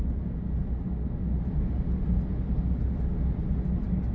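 Scania truck's diesel engine and tyre noise heard from inside the cab: a steady low drone while cruising at highway speed, about 89 km/h, with the accelerator held down.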